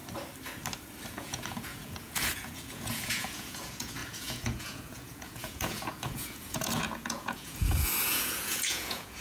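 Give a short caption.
Plastic Lego Hero Factory parts being handled and fitted by hand: scattered faint clicks and knocks.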